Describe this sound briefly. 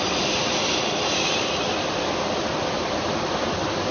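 Breton KFT 3600 slab polishing machine running, its polishing heads grinding a limestone slab with a steady industrial rush. A high squealing hiss comes and goes several times.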